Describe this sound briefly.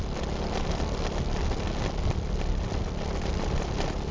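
Vehicle engine running steadily at cruising speed under loud wind and road noise, heard from the moving vehicle.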